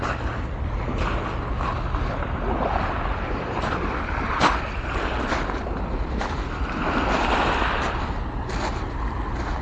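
Small lake waves lapping and washing over a pebble shore, swelling every few seconds, with a few sharp crunches of footsteps on the stones.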